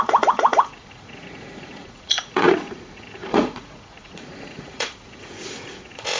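A rapid trill of about nine short rising tones in the first second, then two sharp knocks about a second apart as two smartphones are laid face down on a wooden table.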